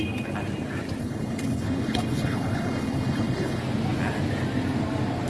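Busy street ambience of steady traffic and crowd noise, with one short horn toot just after the start.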